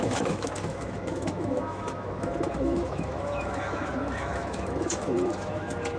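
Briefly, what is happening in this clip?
Pigeons cooing.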